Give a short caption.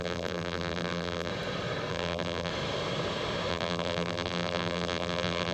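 A medical helicopter's turbine engines and rotors run steadily on the helipad ahead of liftoff. Several high steady whine tones sit over a constant rotor and engine rush.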